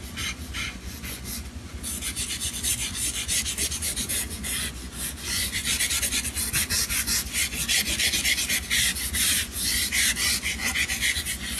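Stick of charcoal scratching and rubbing over drawing paper in quick, short, repeated strokes, as the dark tone of the shading is built up in layers.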